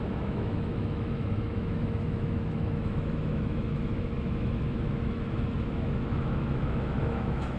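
Fuel dispenser pump running steadily while a motorcycle's tank is filled, a continuous hum with a steady whine that drops out about seven seconds in.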